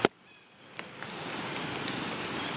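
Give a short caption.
Outdoor ambience.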